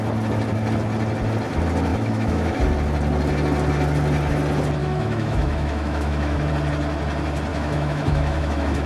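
Homemade cable car running along its wire cables: a steady low mechanical hum whose tones shift up and down in steps.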